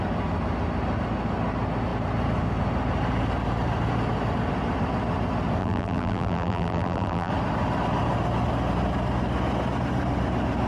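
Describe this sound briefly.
Alsthom diesel-electric locomotive's diesel engine running as the locomotive pulls slowly closer.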